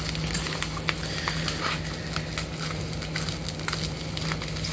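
Bubble wrap crinkling and crackling as fingers pick and pull at the packing tape wrapped around it, with scattered small sharp crackles and a steady low hum underneath.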